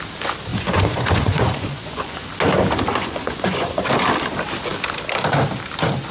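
Plastic junk being set and knocked into a pickup truck bed: one sharp clunk about two and a half seconds in, with scattered lighter knocks and rustling of handled plastic around it.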